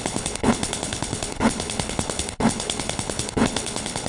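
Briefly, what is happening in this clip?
Toy cap gun firing caps in rapid succession.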